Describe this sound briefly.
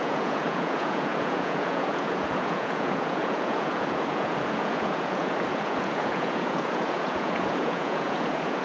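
Steady rush of a fast mountain river, an even wash of water noise.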